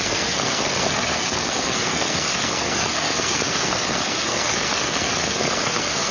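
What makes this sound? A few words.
rain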